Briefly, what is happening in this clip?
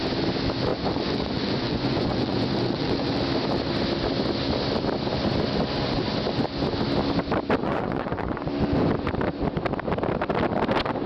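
Small motorboat's engine running steadily at speed, a constant drone under heavy wind buffeting on the microphone.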